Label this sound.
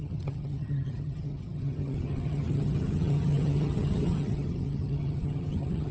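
truck engine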